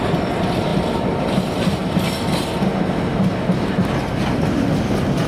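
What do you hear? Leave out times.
Container wagons of a long intermodal freight train rolling past on the main line: a steady rumble of steel wheels on rail, with irregular clattering peaks as the bogies pass over the track.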